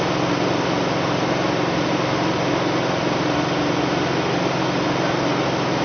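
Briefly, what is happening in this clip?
Kubota compact tractor's diesel engine running steadily.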